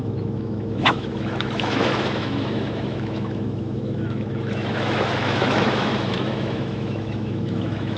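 Water washing along the shoreline in slow swells over a steady low hum, with a single sharp click about half a second in.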